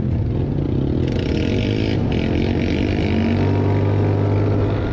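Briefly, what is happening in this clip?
A vehicle engine running and being revved, its pitch rising and falling repeatedly.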